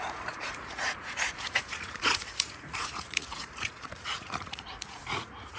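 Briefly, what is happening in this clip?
French bulldog gnawing at a birch log, its teeth scraping and crunching the bark in irregular clicks, with snuffling, panting breaths.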